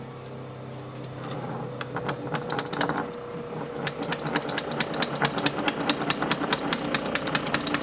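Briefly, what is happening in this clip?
Light, rapid metal-on-metal taps as steel spokes are driven into a small model flywheel.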